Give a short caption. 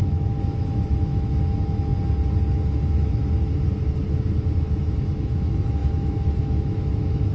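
Boeing 777-300ER's GE90 turbofan engines at takeoff power, heard from inside the cabin beside the wing: a loud steady rumble with a steady tone over it, through the takeoff and into the climb.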